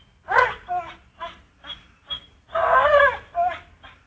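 Pitbull whining while it hangs from a springpole rope gripped in its jaws: a string of short high whines and yelps, with a longer wavering whine about three seconds in.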